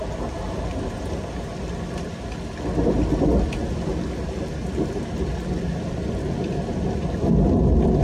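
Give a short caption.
Thunder rumbling over steady rain.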